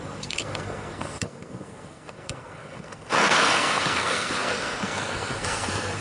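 A few sharp clicks, then a fuse catching with a sudden loud sputtering hiss as it throws sparks, fading slowly.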